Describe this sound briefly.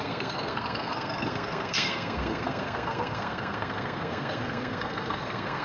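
OO gauge model electric multiple unit running on the layout, a thin whine rising steadily in pitch, over a steady hall hubbub.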